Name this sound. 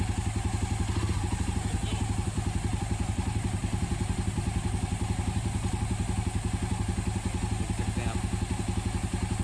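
motorcycle engine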